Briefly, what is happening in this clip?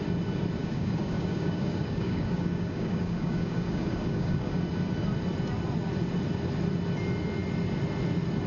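Steady cabin noise of a Boeing 737-800 in flight, heard from inside the cabin: a rush of air with the drone of its CFM56 engines.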